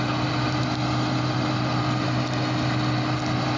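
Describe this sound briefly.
Combine harvester with a straw-collecting (toori) system running steadily as it works the field.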